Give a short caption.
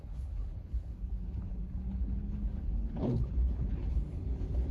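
Vehicle engine and road rumble heard from inside the cabin of a moving vehicle.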